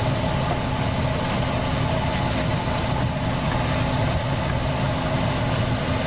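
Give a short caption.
Steady hum of an electric fan running, with scattered short knocks and scrapes as the evaporator coil is handled and worked into the air handler's cabinet.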